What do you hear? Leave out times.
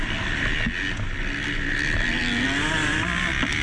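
Motocross dirt bike engine heard onboard at race pace, revving up and down as the throttle opens and closes, its pitch rising and falling.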